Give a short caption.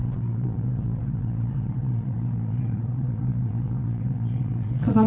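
A steady low hum with no distinct events.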